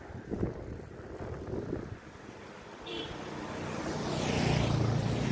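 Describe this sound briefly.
A motor vehicle drives past.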